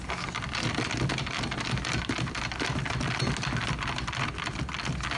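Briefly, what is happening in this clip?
Screwdriver driving small screws back into a Triton ATM receipt printer's head mount: a dense run of quick little clicks and ticks of metal on metal.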